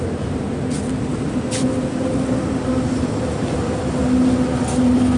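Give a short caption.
Highway traffic with heavy trucks passing.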